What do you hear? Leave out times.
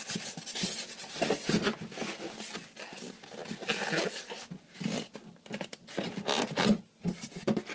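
Foam packing end caps and cardboard box rubbing and scraping against each other as an iMac is worked out of its shipping box.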